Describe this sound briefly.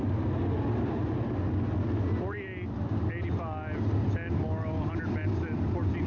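Field of winged dirt-track sprint cars racing around the oval, their V8 engines running at full throttle in a dense, steady drone.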